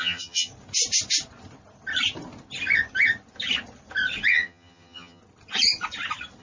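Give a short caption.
Cockatiels chirping and warbling in repeated bursts of short up-and-down notes.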